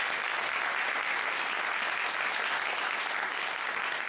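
A large audience applauding: steady clapping from many hands at once.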